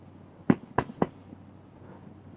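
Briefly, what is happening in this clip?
Gloved punches on a leather speed bag hung under a wooden rebound board: sharp smacks in short, irregular clusters of two to four hits with pauses between, not a steady speed-bag rhythm.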